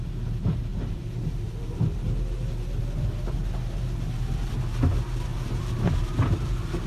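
Car wash tunnel machinery heard from inside the car's cabin: a steady low rumble with scattered knocks, and a faint whine that rises slowly in pitch through the middle.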